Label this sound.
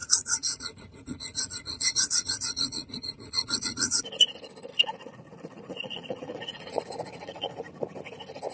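file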